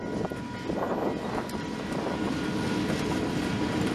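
KiwiRail diesel locomotive passing close by, its engine running with a low rumble and its wheels clacking over the rail joints.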